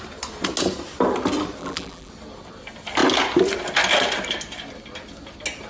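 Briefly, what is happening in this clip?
Stainless steel dog bowls clanking and rattling in a raised wooden feeder as a puppy noses in one and climbs into the water bowl, with water sloshing. Irregular metallic knocks.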